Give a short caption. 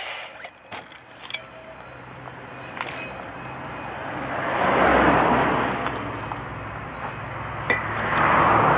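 Heavy-duty electric drill spinning a conical pole-sharpening head that shaves a point onto a timber post.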